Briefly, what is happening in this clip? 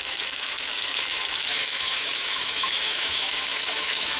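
Onions and veggie dogs sizzling in a cast-iron frying pan.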